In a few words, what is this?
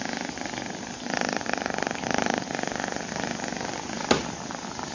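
cat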